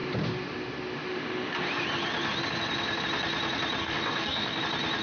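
A thump, then the starter of a VR6-swapped 1991 Volkswagen Jetta cranks the engine over with a steady whine and even pulsing, without the engine catching.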